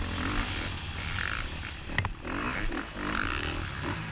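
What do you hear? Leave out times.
Dirt bike engine heard from on board while ridden hard over a rough track, revving up and down with the throttle, with rattles and scrapes from the rough ground.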